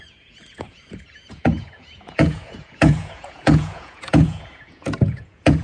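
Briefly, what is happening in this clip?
Footsteps and twigs crackling on dry, burnt ground.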